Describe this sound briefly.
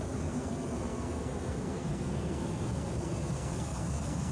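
Steady in-flight cabin noise of a Boeing 737-900ER, a low, even rumble of engines and airflow.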